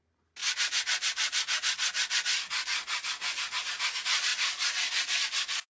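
Hand scrubbing of a metal stove part: fast, even rubbing strokes, about six a second, starting just under half a second in.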